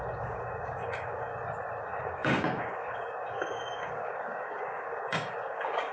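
A few sharp knocks and clinks of kitchen utensils and containers being handled on the counter, the loudest about two seconds in and two lighter ones near the end, over a steady background hiss.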